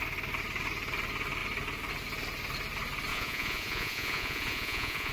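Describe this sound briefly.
Swaraj 744 XT tractor's three-cylinder diesel engine running steadily, with no change in speed.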